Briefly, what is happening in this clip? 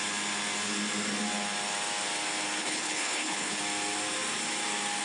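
CNC flatbed cutting machine running: a steady mechanical hiss with motor whine as the gantry and cutting head travel over the table.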